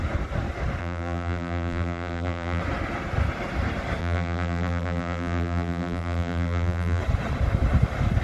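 Steady rushing of a sternwheeler's paddlewheel churning the water some way off, with wind gusting on the microphone.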